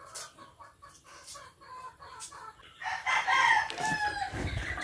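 A rooster crows loudly about three seconds in, one long call over faint clucking. Before it there are faint, light taps, and a low handling rumble comes under the end of the crow.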